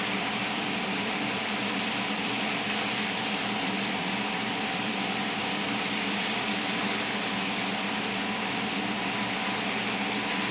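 HO scale Life-Like Proto 1000 Southern Pacific NW-2 model locomotive pulling freight cars around the track: a steady hum of its motor and wheels rolling on the rails.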